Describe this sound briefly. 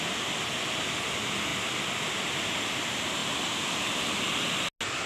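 Waterfall rushing over granite rocks into a pool, a steady, even roar of falling water.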